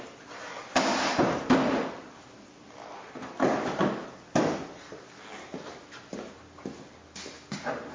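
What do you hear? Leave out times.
Plastic bumper cover and its push-in retaining clips being snapped and pressed into place on a Honda Civic front end.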